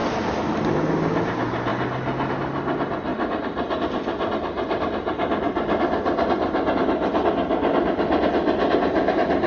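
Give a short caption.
Steam locomotive working a train toward the listener, growing steadily louder.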